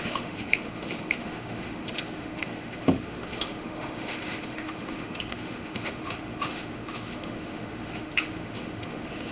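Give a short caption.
Close-miked eating sounds: soft chewing and mouth smacks with scattered small clicks as fried fish is picked apart by hand and eaten, over a faint steady hum.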